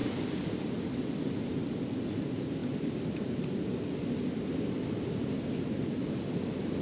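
Steady noise of wind and surf on a shoreline, with wind rumbling across the microphone.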